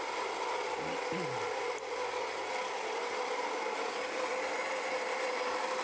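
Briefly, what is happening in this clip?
Gaggia Magenta Milk bean-to-cup machine's built-in ceramic burr grinder grinding a full-strength dose of beans for a cappuccino.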